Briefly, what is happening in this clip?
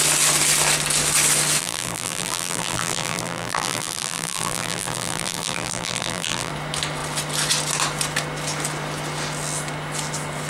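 Objects being handled.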